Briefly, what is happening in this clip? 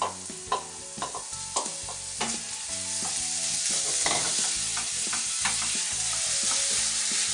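Diced bacon and sliced onion frying in butter in a stainless steel frying pan, stirred with a wooden spoon.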